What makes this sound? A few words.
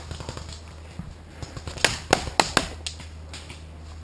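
paintball marker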